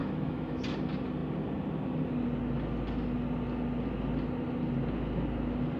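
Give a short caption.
Caterpillar 422F backhoe loader's diesel engine running steadily while the backhoe digs into rubble.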